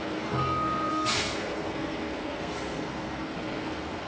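Heavy diesel vehicle engine running steadily, with a short hiss of air about one and a half seconds in and a fainter one near the end.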